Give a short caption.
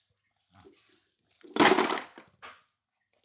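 A few faint taps.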